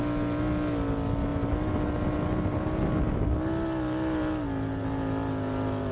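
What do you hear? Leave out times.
410 cubic-inch V8 of a winged World of Outlaws sprint car at racing speed on dirt, heard from the cockpit.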